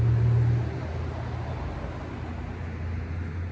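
A motor vehicle's engine running with a low, steady hum, loudest for about the first second and then dropping a little.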